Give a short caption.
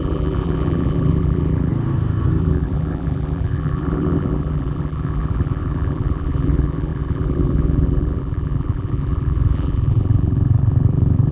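Trail motorcycle engine running at low road speed, its pitch and loudness rising and falling gently with the throttle.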